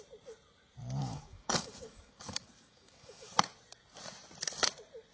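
Fresh banana leaves crackling and rustling as they are folded into a packet, with several sharp crackles. A short low hum from a man's voice about half a second in, and faint repeated chirps behind.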